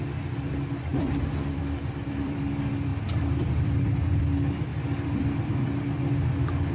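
A steady low motor rumble with a faint constant hum, with a few faint clicks.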